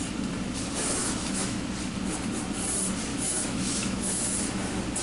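Graphite pencil scratching on drawing paper in a run of short, soft strokes.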